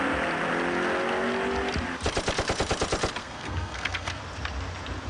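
Car engine accelerating hard, its pitch rising again and again. About two seconds in, a rapid burst of machine-gun fire breaks in, lasting about a second, followed by shorter bursts later.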